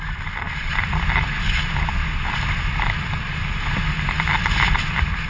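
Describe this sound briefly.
Wind rushing and buffeting over a motorized model glider's onboard camera in flight.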